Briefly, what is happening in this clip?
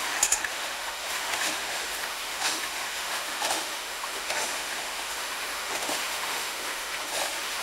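Chicken pieces sizzling and crackling on a small grill grate: a steady hiss with many short crackles, and a few sharper clicks as pieces are set on the grate.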